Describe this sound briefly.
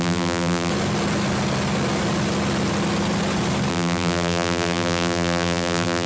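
WW2 piston-engine fighter's engine and propeller heard from inside the cockpit, a loud steady drone over rushing noise.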